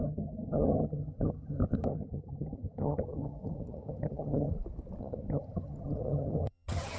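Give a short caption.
Muffled rumbling with many dull knocks.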